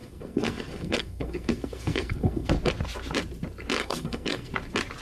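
Close-miked chewing of a chocolate dessert: irregular sharp, crunchy mouth clicks, about two or three a second.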